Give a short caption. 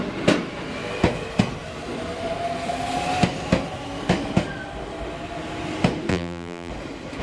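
E491 series East i-E electric inspection train pulling out past a platform, a steady running hum with tones that slowly rise in pitch as it gathers speed.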